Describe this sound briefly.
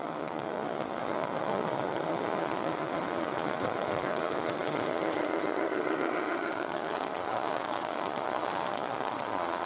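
Large-scale model diesel locomotive running along the track.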